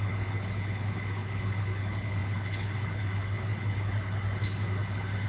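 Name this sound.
machine hum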